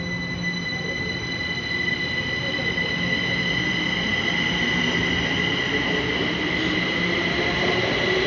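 Kaohsiung MRT Red Line electric metro train pulling out of an underground station and running past, a rumble with a steady high whine on top, growing slowly louder.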